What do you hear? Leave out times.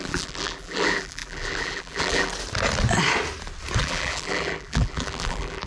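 A shovel digging into forest soil and leaf litter among tree roots.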